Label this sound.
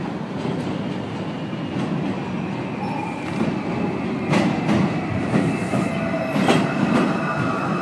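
subway train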